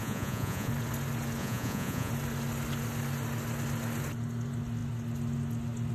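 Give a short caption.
A steady low machine hum, like a fan or motor, runs throughout.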